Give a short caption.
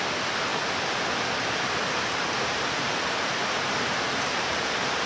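Heavy rain pouring down in a steady, dense hiss, getting slightly louder as it goes on.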